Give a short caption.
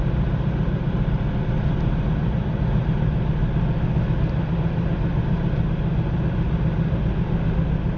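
Steady, loud low engine rumble with a deep even hum, unchanging throughout.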